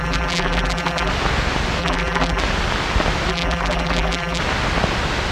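Steady hiss of an old film soundtrack, with a few faint clicks.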